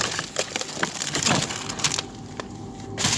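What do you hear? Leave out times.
Plastic food packaging and tubs crinkling, rustling and clattering as they are rummaged through and shifted by hand.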